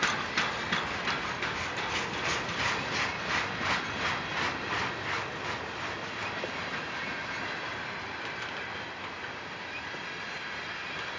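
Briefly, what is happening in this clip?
Freight train boxcars rolling past at trackside, their steel wheels clicking fast and evenly over the rail joints over a steady rumble.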